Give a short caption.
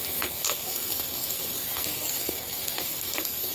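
Vegetables sizzling in a frying pan as chunks of daikon, carrot and konnyaku are tipped in, with sharp clicks as pieces land.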